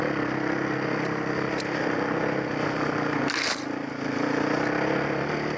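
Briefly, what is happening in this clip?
Off-road dirt bike engine running over rough trail, its revs rising and falling with the throttle, with a few sharp knocks and clicks from the bike over the ground.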